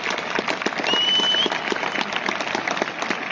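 Large stadium crowd applauding, a dense steady clapping, with two brief high-pitched tones sounding over it early on and about a second in.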